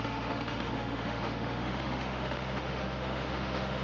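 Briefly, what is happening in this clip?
John Deere X495 garden tractor's three-cylinder diesel engine running steadily under load as the tractor pushes snow with its front blade.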